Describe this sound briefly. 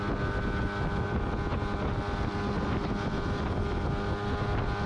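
A small open boat's outboard motor running steadily under way, with rushing wind and water noise over it.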